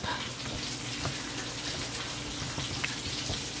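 Steady background hiss with a faint low hum, and a couple of light knocks from the camera being handled and moved.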